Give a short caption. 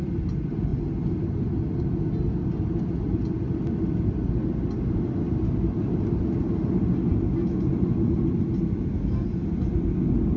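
Boeing 737-800's CFM56 jet engines and cabin noise heard from a window seat over the wing while the airliner taxis: a low, steady noise.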